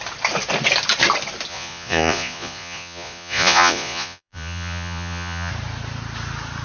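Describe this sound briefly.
Pigs eating at a trough: a dense, irregular run of chewing and smacking sounds.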